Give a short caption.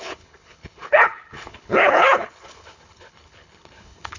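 Whippets barking in play.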